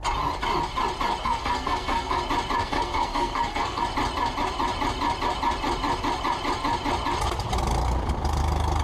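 Piper Warrior's four-cylinder Lycoming O-320 engine being started. The starter cranks it with a rapid, even pulsing for about seven seconds, then the engine catches with a sharp burst about seven and a half seconds in and settles into a steady idle.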